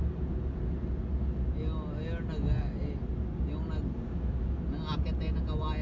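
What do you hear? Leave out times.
Road noise inside a moving car on a highway: a steady low rumble from the tyres and engine.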